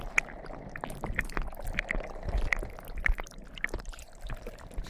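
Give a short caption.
Toy slime being squished and worked close to the microphone: a continuous wet squelching, full of small pops and crackles.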